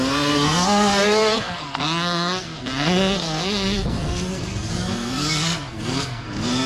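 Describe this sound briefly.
Small two-stroke mini dirt bike engines revving hard as the bikes ride past one after another. The pitch keeps rising and falling with the throttle and the gear changes.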